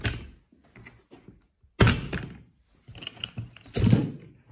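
Latches of a hard plastic Explorer rifle case being snapped open by hand: a few sharp plastic clacks and thunks, the loudest at the start, about two seconds in and about four seconds in.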